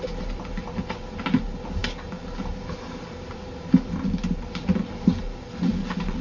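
A sheet of paper being folded and creased by hand against a tabletop: irregular soft taps, rustles and presses. A faint steady hum runs underneath.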